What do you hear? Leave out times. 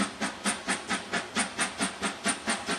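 Steam locomotive working hard.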